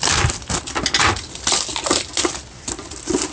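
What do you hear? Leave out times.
Clear plastic shrink wrap being pulled off a trading-card box and crumpled by hand: an irregular run of crinkles and crackles.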